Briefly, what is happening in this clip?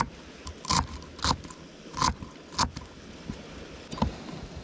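Kitchen knife chopping on a wooden cutting board.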